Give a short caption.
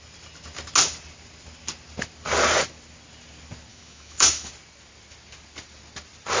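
A 2½-inch wood screw being driven by hand, turn by turn, with the small Phillips screwdriver of a Victorinox Fieldmaster Swiss Army knife. It goes in tight.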